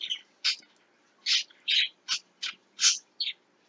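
A bird chirping: about nine short, separate calls, spread through a pause in speech.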